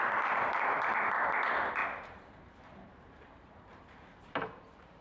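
Audience applause that dies away about two seconds in, then a single sharp knock in a quiet lecture theatre.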